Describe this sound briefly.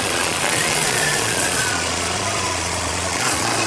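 Kawasaki Ninja 250 motorcycle engine heard onboard while riding, under a steady rush of wind noise.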